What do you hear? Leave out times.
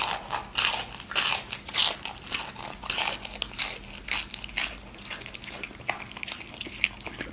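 A dog crunching and chewing peanut butter toast, close up: many irregular, crisp crunches.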